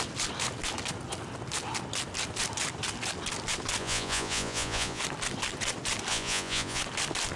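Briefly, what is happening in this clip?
Running footsteps crunching on a dry, leaf-strewn path.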